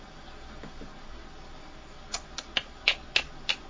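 A quick run of about six sharp clicks, a few tenths of a second apart, over a low steady room hum.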